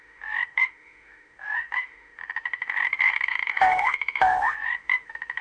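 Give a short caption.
Frogs croaking: repeated trains of short, rapid pulsed calls at a fairly high pitch, going on without a break.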